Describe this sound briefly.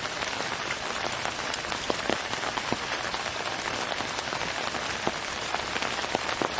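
Steady hiss and splashing of water, dense with small drop-like ticks, unchanging throughout.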